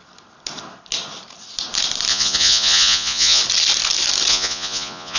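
Foil trading-card pack crinkling and being torn open by hand, starting about two seconds in after a few faint rustles.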